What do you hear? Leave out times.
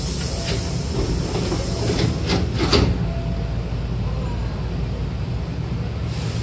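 Hankyu train's sliding passenger doors closing.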